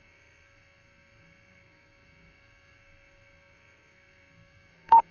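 Steady electrical hum on a police radio audio feed, several steady tones at once between transmissions. A single short, sharp click with a beep in it comes near the end, like a radio keying up.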